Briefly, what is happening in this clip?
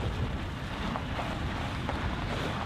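Wind buffeting the microphone, a steady low rumble and hiss, with a large truck driving past behind the fence.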